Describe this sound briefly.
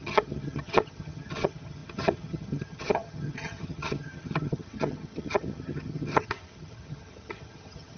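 Kitchen knife chopping an onion on a wooden cutting board.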